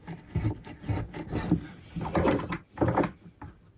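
A sharp knock, then a handful of irregular rubbing, scraping strokes on a clamped wooden block worked by hand.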